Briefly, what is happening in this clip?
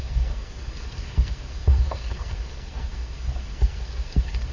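Kayak moving on calm water: water lapping against the hull, with irregular low bumps and small splashes.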